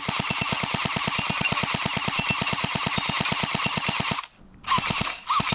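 Battery-powered electric airsoft submachine gun firing on full auto at about nine shots a second. One long burst of nearly five seconds is followed by a short pause, then a few shorter bursts. A brief rising motor whine marks the start of the bursts.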